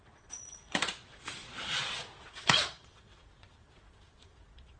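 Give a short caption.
Handling noise as ear defenders are put on and a cordless drill is picked up.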